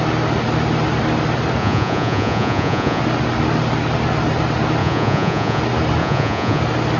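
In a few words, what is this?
box fan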